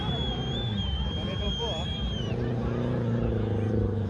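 Suzuki 4x4's engine running steadily as it wades through a river, under crowd chatter and shouts. A long, slightly wavering high whistle is heard for about two seconds, falling off at its end.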